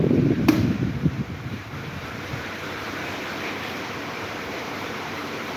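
Electric pedestal fan running with a steady whoosh of moving air. For the first second and a half its airflow buffets the microphone with a low rumble, with one sharp click under a second in, before it settles to an even hiss.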